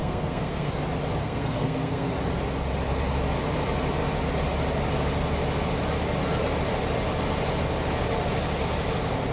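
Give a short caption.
Interior sound of a Scania N94UD double-decker bus under way: the diesel engine's low drone with road and cabin noise.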